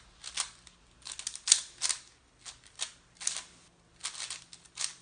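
A 5x5 Cubicle Wushuang M speedcube being turned fast, its plastic layers clacking in quick, irregular bursts, the loudest about one and a half seconds in.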